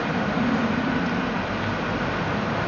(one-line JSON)
{"title": "Av. des Sept Bonniers, Forest, Belgique - Ambulance and street ambience", "date": "2009-01-04 12:30:00", "description": "Recording from 2009 (PCM-D50), siren sound was saturated, I recently decliiped it with Izotope RX9 declip module and it's quite ok.", "latitude": "50.81", "longitude": "4.33", "altitude": "93", "timezone": "Europe/Brussels"}